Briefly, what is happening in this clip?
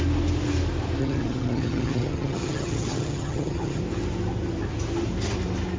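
Inside a Scania N230UD double-decker bus on the move: a steady engine and drivetrain hum with a whine that shifts in pitch as the bus changes speed.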